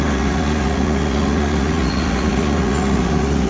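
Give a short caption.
Yanmar compact tractor's diesel engine running steadily under way.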